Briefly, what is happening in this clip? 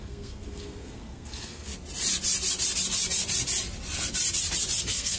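Hand sanding or scraping on a truck's drum brake shoe lining.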